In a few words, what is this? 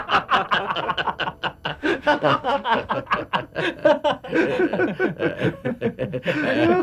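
laughter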